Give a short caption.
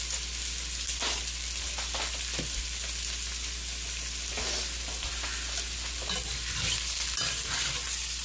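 Chicken strips frying on low heat in an enameled Dutch oven, a steady gentle sizzle, while a metal slotted spoon stirs them. Scattered clinks and scrapes of the spoon against the pot.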